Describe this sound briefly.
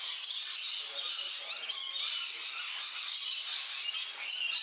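Many lories screeching and chattering at once, a dense, shrill, unbroken din of overlapping short calls.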